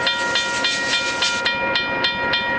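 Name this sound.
railroad crossing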